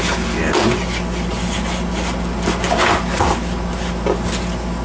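Cardboard keyboard box being opened by hand: a sharp snap about three quarters of a second in, then some rustling and knocking and another sharp snap around three seconds in as the lid comes open.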